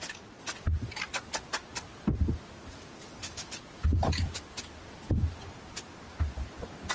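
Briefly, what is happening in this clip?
Aerosol spray paint cans being handled on a cardboard-covered bench: scattered sharp clicks and taps with dull thumps as the cans are picked up and set down.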